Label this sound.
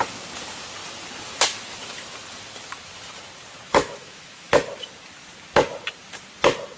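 wood chopping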